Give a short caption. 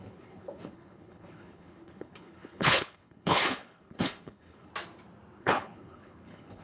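Masking tape pulled off the roll in short, sharp rips: a few light clicks and rustles.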